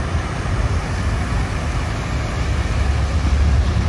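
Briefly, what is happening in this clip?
Steady low rumble and hiss of outdoor city background noise, with no distinct events.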